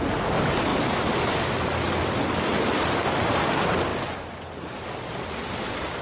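Rushing noise of surf washing in, swelling to its loudest about three seconds in, then fading out.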